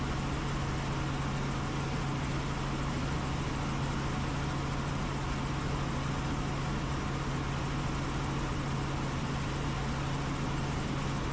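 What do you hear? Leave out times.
Helicopter in steady flight: continuous loud engine and rotor noise with a strong, steady low hum beneath it.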